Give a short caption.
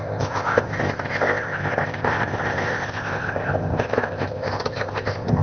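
An engine idling steadily, with irregular crunches and scrapes of boots on the ice around the fishing hole.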